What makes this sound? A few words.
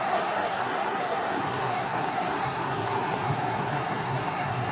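crowd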